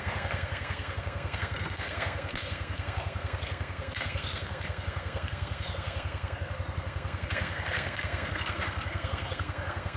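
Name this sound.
snapping sticks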